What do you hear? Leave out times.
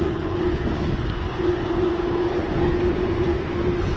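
Riding noise of a mountain bike picked up by a handlebar-mounted action camera.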